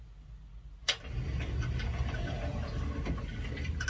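A sharp click about a second in, followed by a steady low rumble with faint crackling.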